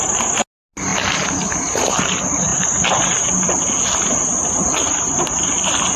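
Insects trilling in one steady, high-pitched tone, with footsteps on a path. The sound cuts out completely for a moment under a second in.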